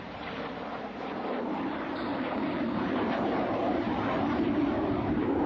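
Jet noise from a Boeing F/A-18F Super Hornet's twin General Electric F414 turbofans passing overhead, a loud even rush that grows louder over the first few seconds and then holds.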